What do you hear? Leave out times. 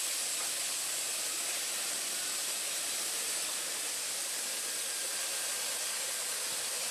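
Genesis G70 running in gear on a lift with its wheels spinning freely at about 80 km/h while the steering is turned right, a loud steady rushing noise from the engine and spinning drivetrain. The test is meant to bring out a clunking, grinding noise from the right front wheel area, but the running noise is too loud for it to stand out.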